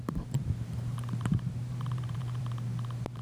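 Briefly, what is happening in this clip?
Sound recorded underwater in a swimming pool: a steady low hum carried through the water, with scattered sharp clicks.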